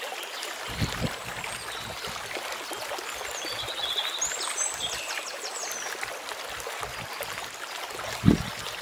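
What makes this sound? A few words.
outdoor ambience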